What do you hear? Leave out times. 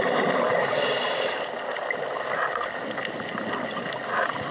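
Scuba diver breathing through a regulator, heard underwater.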